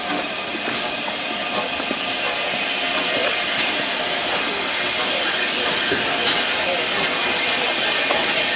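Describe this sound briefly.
GWR Hall-class 4-6-0 steam locomotive letting off a steady hiss of steam, growing gradually louder.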